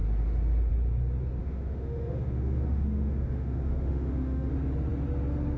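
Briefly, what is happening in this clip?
Detroit Diesel Series 50 diesel engine of a 1995 New Flyer D40LF transit bus, heard from inside the passenger cabin.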